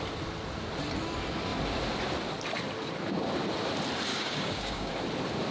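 Sailboat heeled over and beating upwind through choppy sea: water rushing and splashing along the hull, with wind buffeting the microphone and a louder splash about three seconds in.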